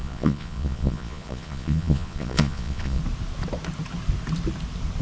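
Water lapping and slapping against a boat hull in irregular small knocks, over a steady wind rumble on the microphone.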